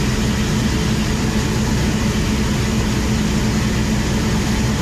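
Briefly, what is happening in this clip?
New Holland CX5090 combine harvester running steadily at harvest load, a loud continuous engine and machinery drone.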